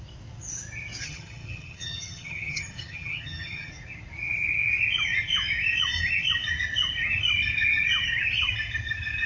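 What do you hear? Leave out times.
Birds chirping in a rapid, dense chatter of short high notes.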